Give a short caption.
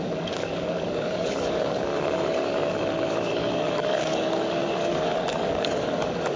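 Road noise while cycling along a city street among motor traffic.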